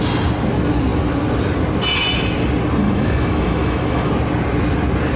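Steady low rumble of background noise, with a brief soft hiss about two seconds in.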